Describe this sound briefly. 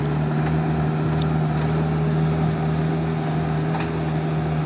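Diesel lorry engine running as an Ashok Leyland truck drives over a dirt field, its pitch rising and falling as it pulls.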